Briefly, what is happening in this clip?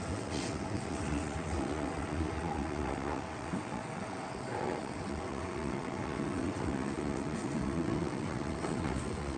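Cabin noise of an MTR M-Train metro car running on the line: a steady rumble of wheels on rail with a constant tone held throughout and a few sharp clicks.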